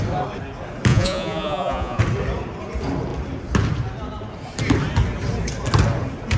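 Basketballs bouncing on a gym floor: irregular sharp thuds, roughly one a second, under background voices.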